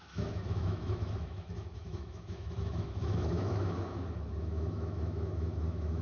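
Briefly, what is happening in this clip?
Freshly built stroker V8 in a C6 Corvette on its first start.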